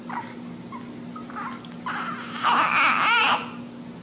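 Newborn baby fussing with short whimpers, breaking into a louder, wavering cry about two-thirds of the way through.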